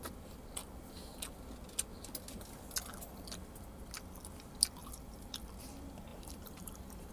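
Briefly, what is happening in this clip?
A person chewing a mouthful of instant cup noodles, the chewing soft and close, with scattered sharp clicks throughout.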